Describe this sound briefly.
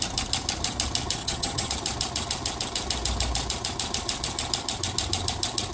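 Small homemade soda-can Stirling engine with a CD flywheel, heated by focused sunlight.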